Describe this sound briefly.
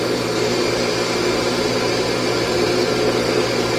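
Mini polisher's small electric motor running steadily, its small foam pad buffing polishing compound on glossy paint.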